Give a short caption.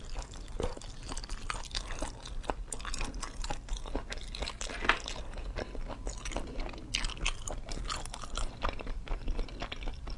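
Close-miked eating: biting into and chewing pieces of spicy braised meat, with many short sharp mouth clicks and smacks. A steady low hum runs underneath.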